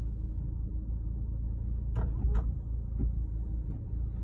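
Steady low rumble inside a moving car while the windshield wipers, fitted with new Minda frameless blades, sweep the glass and come to rest. Two sharp clicks a little over two seconds in.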